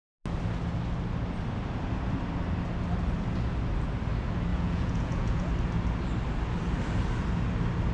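A short, loud logo sound cuts off in the first half-second. Then steady city street traffic noise follows, with a constant low engine hum.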